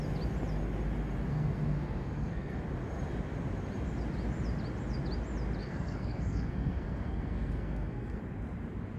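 Outdoor ambience with a steady low rumble, over which a small bird sings quick, high, swooping whistled notes: a pair near the start, then a run of about six around three and a half to six and a half seconds in.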